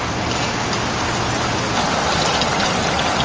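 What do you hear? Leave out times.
Steady rain falling on tent fabric, with single drops ticking now and then.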